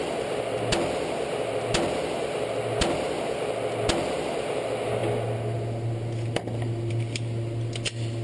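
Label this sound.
pistol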